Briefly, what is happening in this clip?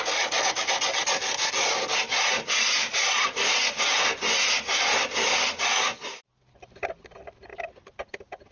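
An abrasive pad scrubs loosened rust off the steel blade of an antique Henckels meat cleaver in quick back-and-forth strokes. The strokes come in spells.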